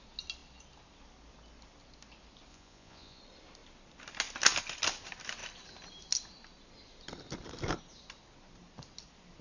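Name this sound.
paper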